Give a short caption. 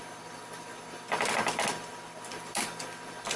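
Computer keyboard keystrokes.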